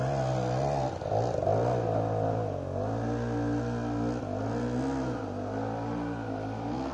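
Two-stroke enduro motorcycle engine running at idle, its pitch rising and falling gently a few times with light throttle.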